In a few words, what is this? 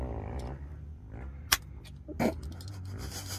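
pistol handling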